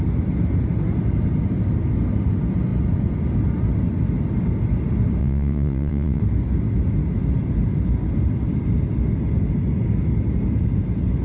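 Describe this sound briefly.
Steady cabin noise inside a Boeing 737 on approach: engine and airflow noise, heaviest in the low end, heard from a window seat over the wing with the flaps extended.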